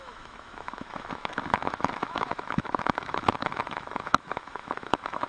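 Waterfall spray and falling water drops striking the camera at close range: a dense, irregular patter of sharp taps over the steady hiss of the falls.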